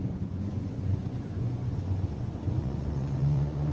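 Low, steady background rumble with a faint hum.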